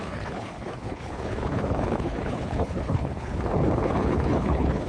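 Strong onshore wind buffeting the microphone, a rough rumbling hiss that grows louder through the second half, with Gulf surf washing in beneath it.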